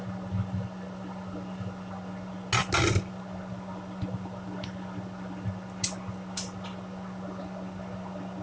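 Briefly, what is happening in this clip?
Steady low hum in a kitchen.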